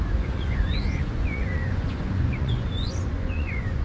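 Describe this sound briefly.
Small birds chirping: about a dozen short, quick rising and falling chirps, over a steady low outdoor rumble.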